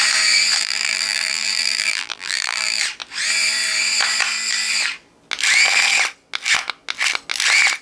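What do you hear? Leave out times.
The motor of a Riviela rechargeable electric grinder whines as it grinds black peppercorns.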